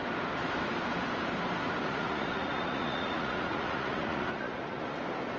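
Steady rail-yard machinery noise, a constant hum and hiss with a few faint held tones, dipping slightly about four and a half seconds in.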